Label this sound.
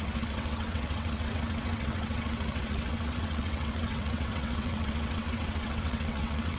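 engine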